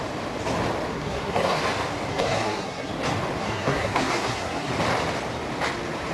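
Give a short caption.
Union Pacific freight train of autorack cars rolling past at close range: a loud, steady rumble of steel wheels on rail, broken by a constant run of clicks and clacks as the wheels pass over rail joints.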